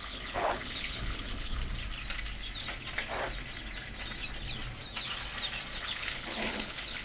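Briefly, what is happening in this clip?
Chickens.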